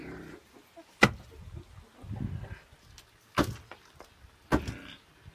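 Four sharp knocks, unevenly spaced, from a rock pounding the top of a forked wooden stake to drive it into the soil, with soft scraping of earth between the blows.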